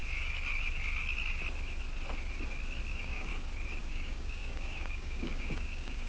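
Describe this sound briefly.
Steady night-time chorus of crickets chirping over a constant low hum.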